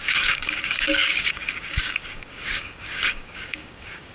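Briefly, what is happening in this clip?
Dry grass, twigs and leaves rustling and scraping against a GoPro Session camera worn by a walking cat, in irregular spells with scattered sharp ticks and knocks.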